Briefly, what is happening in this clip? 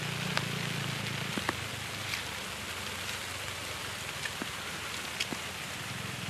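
Light rain beginning to fall: a steady, even hiss of rain, with a few single drops ticking sharply nearby now and then.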